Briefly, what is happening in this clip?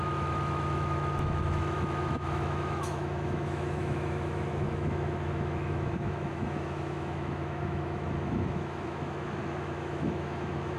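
Class 68 diesel-electric locomotive's Caterpillar V16 engine running steadily as the train stands.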